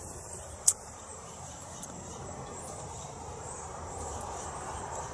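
Crickets chirring steadily in the background, with leaves and grass rustling as the plants are handled and brushed past. A single sharp click comes about a second in.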